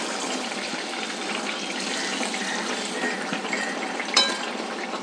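Rice-and-banana appam batter deep-frying in hot oil in a pan: a steady sizzling hiss, with a light click at the start and another about four seconds in, as a spoon is moved in the pan.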